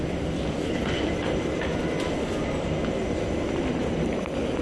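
Prague Metro 81-71M train running, a steady low rumble with a few faint sharp clicks.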